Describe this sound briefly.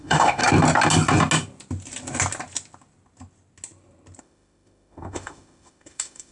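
A knife cutting and picking at the sealed top of a rice packet: a run of irregular light clicks and taps.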